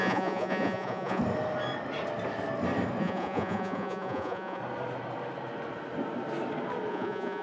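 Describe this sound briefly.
Inside a JR East E233 series motor car while the train is running: a steady rumble of wheels on rail with scattered clicks from rail joints. The traction motor whine falls steadily in pitch as the train slows.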